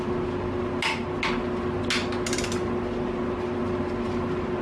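A click-type torque wrench gives a few sharp metal clicks, about a second in and again about two seconds in, as rocker-shaft bolts are pulled to their final 45 ft-lb torque. A shop fan hums steadily underneath.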